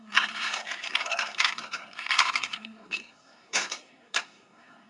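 Ice cubes rattling and clattering into a glass for about three seconds, followed by three sharp clinks of glassware.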